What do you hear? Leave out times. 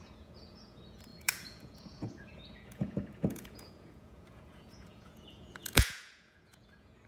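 Hard plastic Beckett (BGS) graded card case being pried apart with a flathead screwdriver twisted in its seam: sharp plastic cracks and snaps. They come singly and in quick runs of several, with quiet stretches between.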